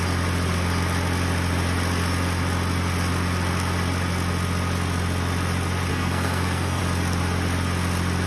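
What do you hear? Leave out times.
Small tractor engine running steadily while driving a belt-and-pulley mower through strawberry plants: a constant low drone with a strong low hum that does not change.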